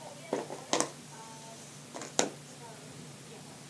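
A few short, sharp taps in a quiet small room: one about half a second in, another about a second in, then two close together a little over two seconds in, with a faint low voice between the first taps.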